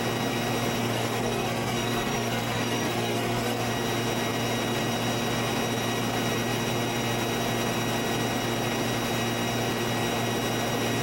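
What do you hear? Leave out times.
RCA TR-70C two-inch quadruplex videotape recorder running in playback: a steady mechanical hum with several high, steady whining tones from the spinning headwheel and tape transport, mixed with the machine's cooling fans.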